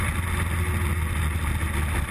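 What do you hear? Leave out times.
Motorcycle engine running on the open road with wind rushing over the microphone; its low note drops and climbs a few times as the throttle and gears change.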